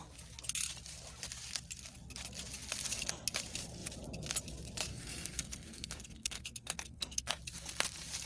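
Plastic bubble-wrap packaging crinkling and rustling as it is handled and cut open, with irregular small crackles and clicks.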